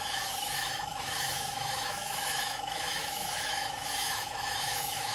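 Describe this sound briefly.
A heavy round metal plate is rubbed back and forth by hand across the gasket face of a Toyota Corolla GLI cylinder head, making a continuous rasping metal-on-metal scrape with repeated strokes. A steady ringing tone runs under it.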